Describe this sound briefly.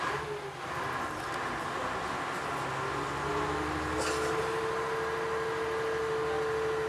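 Vintage single-deck bus's diesel engine pulling under way, heard from inside the saloon.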